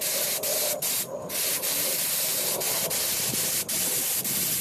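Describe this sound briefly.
Primer being sprayed onto a sanded car wheel rim: a steady spray hiss that stops briefly several times as the nozzle is released.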